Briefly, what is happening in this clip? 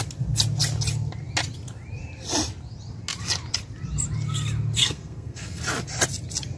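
People sucking and slurping the meat out of cooked horn snail shells, with many short sharp clicks and sucks from the shells and from spoons on plates. A low drone comes and goes behind them.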